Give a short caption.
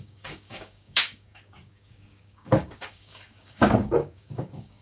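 Broccoli florets being packed into a plastic or glass blender cup by hand: scattered knocks and clinks of the florets and the cup.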